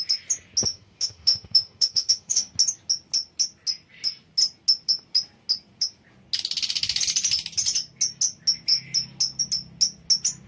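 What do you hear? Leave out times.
Lovebirds in breeding condition calling.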